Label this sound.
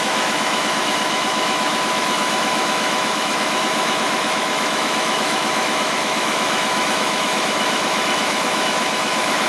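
crane truck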